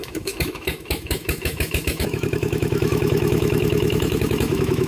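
Small engine of a water pump draining a pond, running with a rapid even beat that speeds up and grows louder over the first two to three seconds, then holds steady.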